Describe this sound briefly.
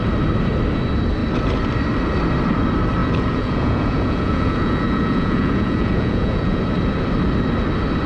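Suzuki e-Let's electric scooter's motor whining steadily under way.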